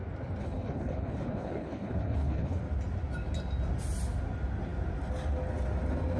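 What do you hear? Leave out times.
Tram approaching on the rails and passing close by, its wheels rumbling on the track and growing steadily louder as it nears.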